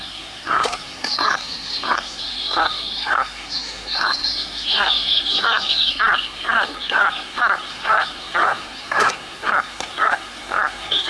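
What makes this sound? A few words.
goosander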